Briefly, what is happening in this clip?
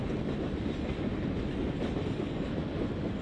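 Union Pacific mixed-freight manifest train's boxcars rolling past: a loud, steady rumble of steel wheels on rail.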